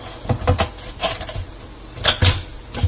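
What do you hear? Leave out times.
Plastic filter parts in the base of a Samsung dishwasher clicking and knocking as they are handled and worked loose by hand: irregular light clicks.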